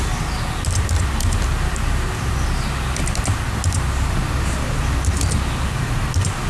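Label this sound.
computer keyboard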